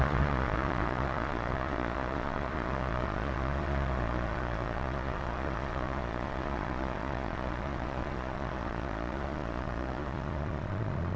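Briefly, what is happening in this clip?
The DF Goblin mid-engine kit car's Chevrolet Cobalt four-cylinder engine, heard from onboard while driving.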